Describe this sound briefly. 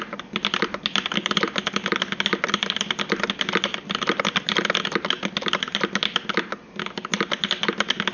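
Rapid, continuous typing on a UTD 360C custom mechanical keyboard with Alpaca V2 linear switches, lubed and filmed, on an aluminium plate with no foam, under GMK keycaps. Dense clacking keystrokes with a couple of short pauses.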